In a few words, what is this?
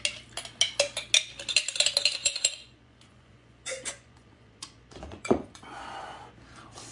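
spoon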